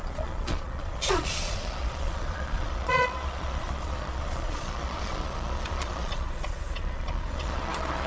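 Volvo semi-truck's diesel engine running low and steady, heard inside the cab. A short sharp noise comes about a second in, and a brief single beep about three seconds in.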